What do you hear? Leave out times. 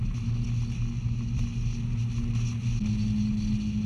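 Yamaha SX190 jet boat's engine and water jet running at a steady cruising pace, with wind and water rushing past.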